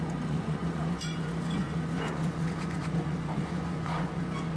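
A steady low machine drone under scattered knocks and crunches of rubble and broken debris being shifted by hand, with one sharp crack about a second in.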